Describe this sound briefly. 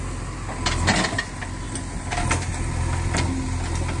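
JCB 3DX backhoe loader's diesel engine running steadily under working load, with scattered knocks and clanks as the backhoe bucket works the soil.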